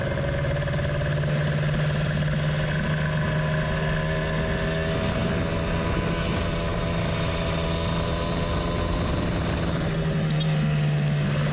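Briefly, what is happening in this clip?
Kawasaki Ninja motorcycle engine running on the move. Its pitch climbs slowly as it speeds up and dips sharply a few times before rising again.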